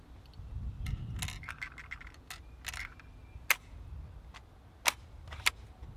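Norwegian Krag-Jørgensen 1912 carbine being loaded and its action worked by hand: a short metallic rattle, then a series of sharp metal clicks from the cartridges, magazine and bolt.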